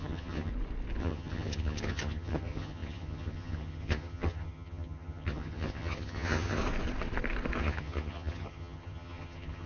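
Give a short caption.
Mountain bike riding fast down dirt singletrack, picked up by a chest-mounted camera: a steady rumble of wind on the microphone with tyres rolling over dirt. Frequent rattles and clacks from the bike come over bumps, and a higher whir comes and goes.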